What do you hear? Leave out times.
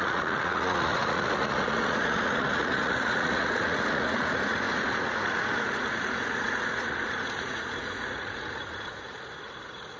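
New Holland 7630 tractor's diesel engine running with its articulated side-arm mower head spinning, a steady engine hum under a broad whirring hiss.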